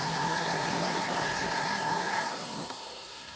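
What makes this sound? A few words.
jigsaw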